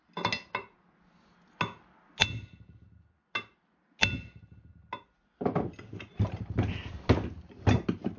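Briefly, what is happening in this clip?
Metal hand tools and steel differential parts clinking and knocking at irregular intervals, some strikes ringing briefly, as a front differential is taken apart.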